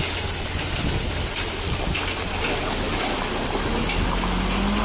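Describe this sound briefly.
Diesel engine of a Mitsubishi Canter dump truck, heavily loaded with stones, labouring as it drives through shallow river water and mud.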